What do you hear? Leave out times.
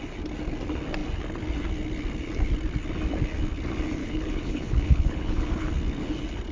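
Mountain bike rolling along a dirt trail.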